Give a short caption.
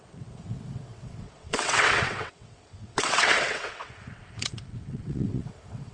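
A Ruger Wrangler .22 LR single-action revolver fires six shots of 40-grain CCI Mini Mag ammunition.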